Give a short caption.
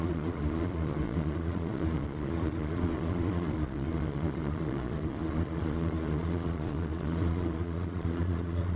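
Steady rumble of a Tri-Rail commuter train running at speed, heard from inside a passenger coach.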